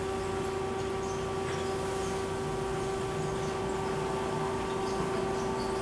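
Amada HFA-400W automatic horizontal band saw running, its motors and blade drive giving a steady hum with a steady whine over it.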